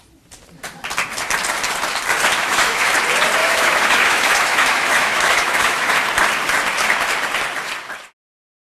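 Audience applauding, starting about half a second in and cut off suddenly near the end.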